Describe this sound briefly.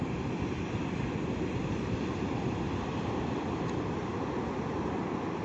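Sea surf breaking on a sandy beach: a steady rush of waves and foam washing up the sand, swelling a little now and then as bigger breakers come in.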